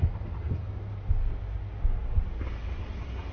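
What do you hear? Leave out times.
A dog panting inside a car's cabin during an automatic car wash, over the wash's steady low rumble and irregular low thuds.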